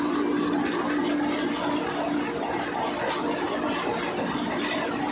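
Tractor-driven thresher running steadily: the tractor engine's constant hum with the machine's even whirring noise over it.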